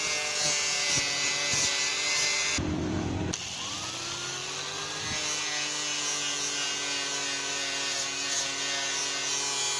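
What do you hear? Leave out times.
Electric angle grinder with a cardboard buffing disc and green polishing compound, running against a bare aluminium engine case cover. It gives a steady motor whine over the rub of the pad on the metal.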